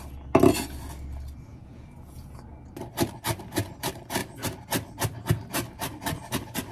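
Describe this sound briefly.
Kitchen knife chopping onion and carrot on a wooden cutting board: a few heavy, slow strokes.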